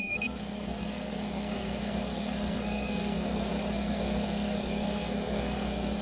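FPV racing quadcopter motors idling steadily on the start pad, a constant hum. A short high beep sounds as the hum cuts in, and a fainter beep comes about two and a half seconds in.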